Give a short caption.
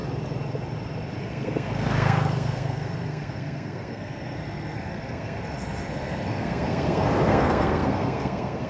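Road traffic: vehicles passing one after another on a nearby road. About five passes can be heard, each swelling up and fading away over a steady engine hum.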